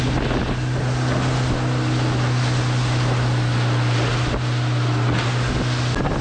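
Motorboat engine running steadily under way, a constant low drone, mixed with wind buffeting the microphone and the rush of water along the hull.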